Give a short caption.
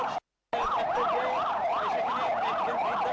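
Emergency vehicle siren wailing in a fast yelp.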